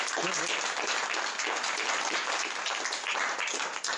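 Audience applauding, many hands clapping together steadily.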